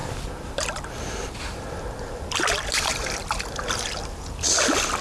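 Water splashing and sloshing around a pike held in a landing net in the shallows, a few short splashes with the loudest near the end. The fish is being rested in the net to recover before release.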